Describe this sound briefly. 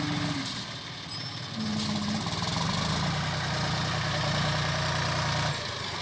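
Diesel tractor engine working a front-end loader, its pitch rising and falling with the throttle as the bucket digs and lifts.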